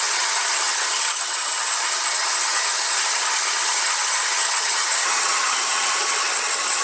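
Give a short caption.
Table saw running, with the blade spinning in a wooden crosscut sled.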